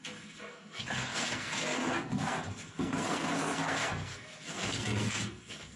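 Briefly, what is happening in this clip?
Ceramic wall tile being handled and set into tile adhesive: scraping and rubbing with a few light knocks.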